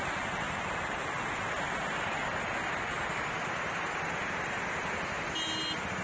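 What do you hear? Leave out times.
Steady rush of muddy floodwater, heard as an even hiss.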